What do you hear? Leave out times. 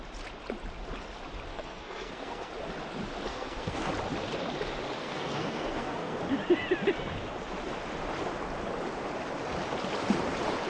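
Rushing water of river rapids around a kayak, growing steadily louder as the boat runs into whitewater, with a few short sharp knocks along the way.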